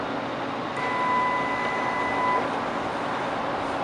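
Steady low hum and hiss of radar and computer equipment. About a second in, a steady high whine comes in for a second and a half, typical of the rail positioner's motor stepping the radar along to the next half-inch position during the scan.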